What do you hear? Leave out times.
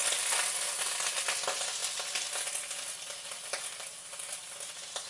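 Chicken pieces searing in hot oil in a frying pan.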